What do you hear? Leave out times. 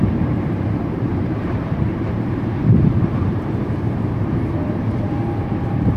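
Steady low rumble of a large Corsica Ferries car ferry's engines as it manoeuvres.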